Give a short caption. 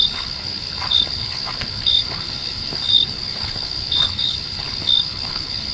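Crickets chirping.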